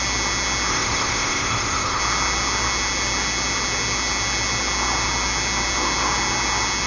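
Steady electrical hum with an even hiss and several thin high-pitched whines, unchanging throughout.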